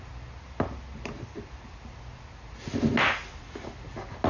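Light metallic clicks from handling the parts of an opened combination padlock, with one louder clack about three seconds in as the lock's small metal back plate is set down on a wooden bench.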